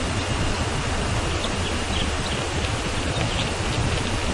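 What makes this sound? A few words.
eaglet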